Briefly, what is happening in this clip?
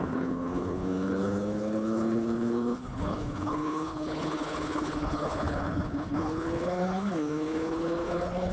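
50cc two-stroke dirt bike engine with a Doppler Vortex cylinder kit accelerating hard through the gears, its pitch climbing in each gear and dropping at each upshift, about six shifts in all.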